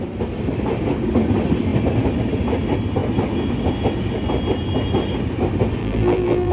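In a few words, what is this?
train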